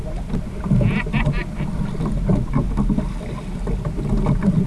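Wind and water around a small outrigger fishing boat at sea, with a man's brief laugh about a second in.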